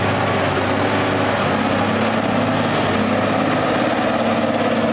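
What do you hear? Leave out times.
Vintage farm tractor engine running steadily under load as it drags a weight-transfer pulling sled.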